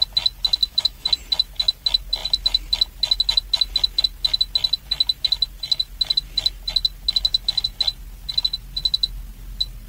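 Short high-pitched clicks from a function generator's frequency knob being turned step by step, several half a second in uneven runs. They thin out to a few isolated clicks near the end.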